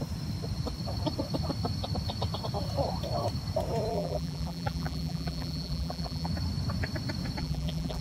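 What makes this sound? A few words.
chicken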